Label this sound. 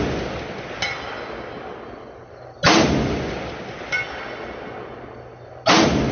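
rifle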